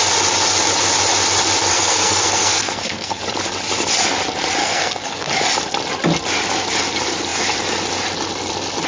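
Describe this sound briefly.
Onion and green-pepper masala sizzling in a large aluminium pot.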